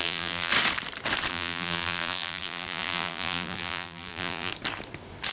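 Thin plastic packaging bags crinkling and rustling as they are handled, loudest for the first two and a half seconds, then quieter and more scattered.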